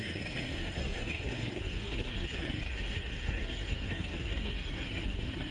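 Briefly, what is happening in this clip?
Grand Trunk Western GP38-2 diesel locomotive.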